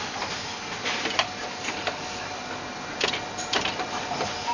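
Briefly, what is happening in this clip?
Singulus Skyline1 CD replication line running, fed by a Netstal Discjet 600 moulder.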